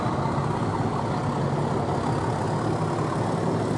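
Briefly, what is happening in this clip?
A short train horn blast.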